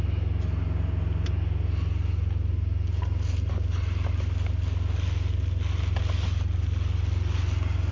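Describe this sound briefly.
A vehicle engine idling steadily throughout.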